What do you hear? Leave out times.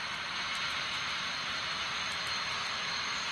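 Model freight train of tank cars running along the layout's track, giving a steady whirring hiss with faint, irregular ticking clicks.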